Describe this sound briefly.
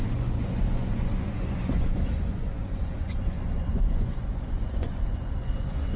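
Chevrolet Silverado's LS-family V8 with an untuned stage 4 camshaft, heard from inside the cab while driving slowly.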